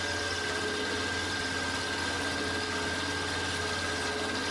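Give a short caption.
Mini milling machine (PM-25MV clone) taking a cut in a metal block with an end mill under liquid coolant: steady motor hum and cutting noise with a constant high whine.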